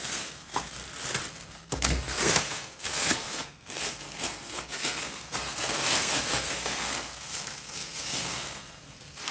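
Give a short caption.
Plastic poly mailer bags crinkling and rustling as a parcel is cut open with scissors and the plastic packets inside are handled and unwrapped, with a few sharp clicks and taps among the rustling.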